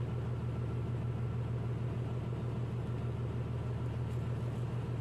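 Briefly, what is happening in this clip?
Fishing boat's engine running steadily under way, a constant low drone that holds unchanged throughout.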